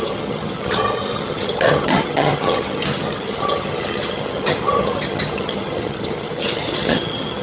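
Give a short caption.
Eating by hand from steel plates: fingers mixing and scooping rice and curry, with wet, squishy eating sounds.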